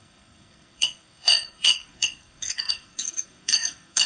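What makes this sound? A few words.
fork and plate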